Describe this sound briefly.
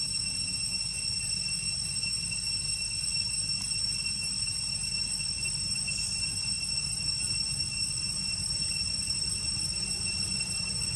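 Steady, unbroken high-pitched drone of forest insects, several constant whining tones at once, over a low rumble.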